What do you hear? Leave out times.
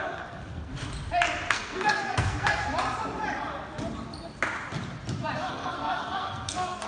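Basketball game in a gym: a ball bouncing on the court floor among sneaker impacts, with players and spectators calling out, all echoing in the large hall.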